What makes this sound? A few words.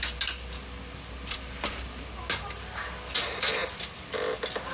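printer parts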